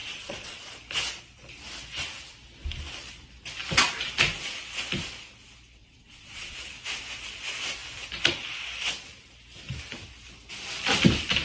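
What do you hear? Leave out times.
An owl pouncing on and dragging a bag across a wooden floor: irregular rustling and scrabbling with knocks and thumps.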